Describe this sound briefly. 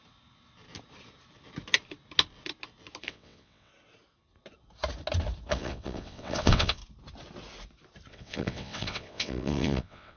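Scattered clicks and taps of a Mercedes-Benz GLK350 rear seat backrest's lock and steel frame being worked by hand.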